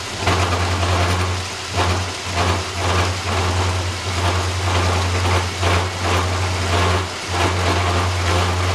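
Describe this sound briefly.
Metal lathe facing and boring a 3.5-inch solid steel billet. It runs steadily and fairly quietly.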